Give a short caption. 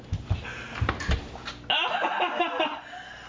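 A woman laughing and shrieking in disgust after sipping raw-fish-soaked milk.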